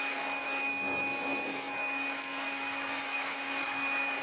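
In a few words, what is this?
air blower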